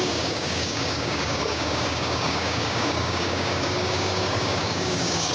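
Steady engine drone and road rush heard from inside the cab of a moving truck: a constant low hum under an even rushing noise.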